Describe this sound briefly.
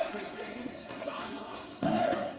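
Voices calling out in a large, echoing hall.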